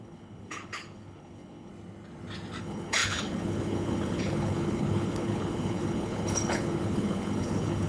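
A kitchen knife clicking and clinking against a plastic cutting board in a few sharp, separate strikes, the loudest a little before the middle. From about then a steady rushing noise with a low hum runs underneath.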